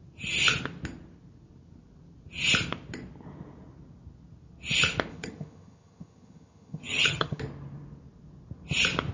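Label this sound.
vacuum pump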